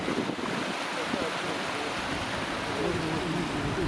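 Water rushing steadily through a breach washed out in an earthen pond dam: the dam is leaking and the pond is draining through the gap.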